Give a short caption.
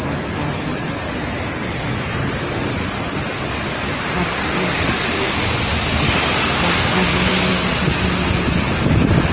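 City street traffic running steadily throughout, with a vehicle engine passing now and then, under the murmur of people talking.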